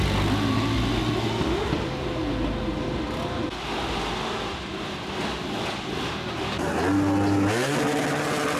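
Quad bike engine running and revving up and down as it is ridden around. Near the end, a large adventure motorcycle's engine revs up and is held at high revs while it does a burnout.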